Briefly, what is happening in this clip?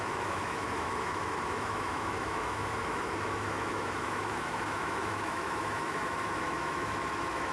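Lagun FTV-2 CNC milling machine running with its spindle turning: a steady mechanical hum carrying a steady whine.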